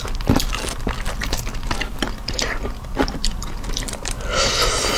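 Close-miked biting and chewing of cooked shell-on crustaceans: irregular crunches and clicks of shell cracking between the teeth, with a short hiss near the end.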